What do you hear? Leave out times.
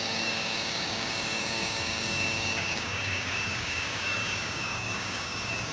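1500 W handheld fiber laser welder running on steel.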